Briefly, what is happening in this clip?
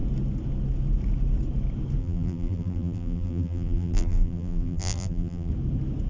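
Car driving on a snow-packed road, heard from inside the cabin: a steady low rumble of tyres and engine.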